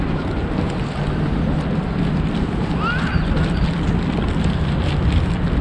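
Wind on the microphone, a steady low rumbling haze, with a short high chirp about three seconds in.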